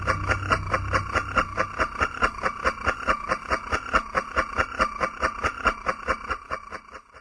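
Closing bars of a psychedelic trance track: the bass drops out about one and a half seconds in, leaving a fast, even ticking percussion pattern that fades out to silence near the end.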